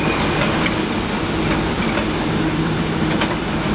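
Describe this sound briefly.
Industrial plant machinery running steadily: a dense, even rumble with a low hum.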